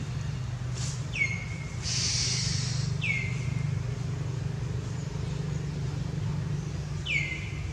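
Three short high-pitched animal calls, each sweeping sharply down and levelling off briefly, spaced a few seconds apart, over a steady low hum.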